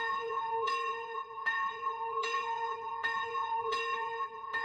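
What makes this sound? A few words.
church bell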